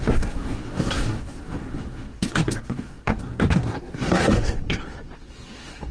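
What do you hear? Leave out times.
Knocks, thumps and rustling of a person moving about and handling things inside a small camper cabin.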